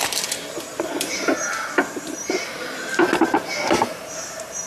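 Scattered light clicks and knocks from things being handled, with a quick run of sharp clicks a little after three seconds in and a single sharp one just before four.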